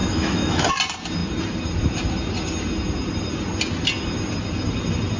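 Coins clinking in the metal dispensing tray of a coin change machine as they are taken out: a cluster of clinks about half a second in, then two quick clinks around three and a half seconds in, over a steady low rumble.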